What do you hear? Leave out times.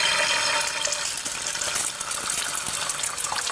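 Running, splashing water.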